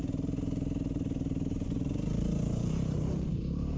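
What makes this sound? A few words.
dirt bike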